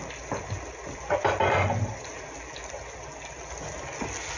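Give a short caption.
An orange slotted spoon stirring chopped tomatoes, onion and garlic in a non-stick frying pan.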